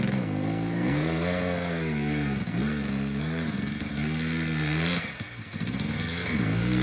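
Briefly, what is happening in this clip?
Two-stroke enduro dirt bike engine revving as it climbs a steep, rutted trail, its pitch rising and falling again and again with the throttle.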